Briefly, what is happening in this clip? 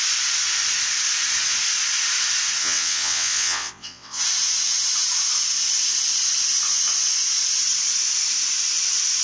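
Pressure cooker venting steam in a loud, steady hiss, with a few brief breaks.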